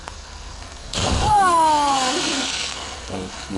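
A person jumping off a rock ledge into deep quarry water: a sudden splash about half a second in that fades away over two seconds, with a person's voice calling out, falling in pitch, over it.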